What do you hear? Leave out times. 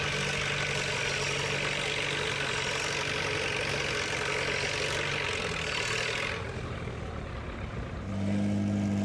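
Antique farm tractor engine running.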